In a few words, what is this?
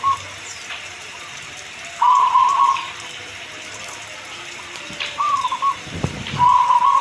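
zebra dove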